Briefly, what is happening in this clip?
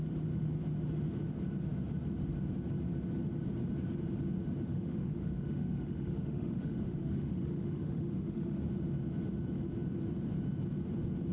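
Cabin noise inside a Boeing 737-800 while it taxis: its CFM56-7B jet engines run steadily at taxi power with a low hum and a faint high whine.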